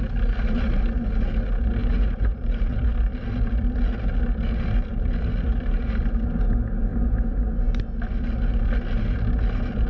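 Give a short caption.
Wind noise buffeting the microphone of a camera riding along on a bicycle in city traffic.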